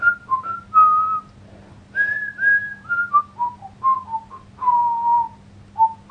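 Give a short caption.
A person whistling a tune: a run of short notes with a few longer held ones, over a faint steady low hum.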